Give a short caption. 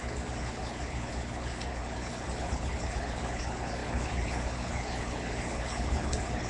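Aquarium equipment running: a steady low hum over an even faint hiss, with a few faint clicks.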